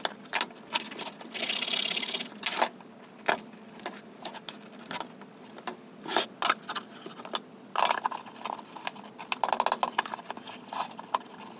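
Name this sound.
hand saw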